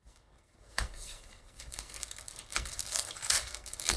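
A foil trading-card pack wrapper being torn open and crinkled, with irregular crackles and sharp ticks starting about a second in.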